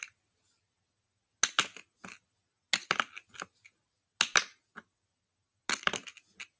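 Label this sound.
plastic container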